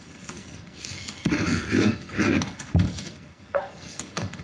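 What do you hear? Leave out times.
Computer keyboard typing: scattered key clicks.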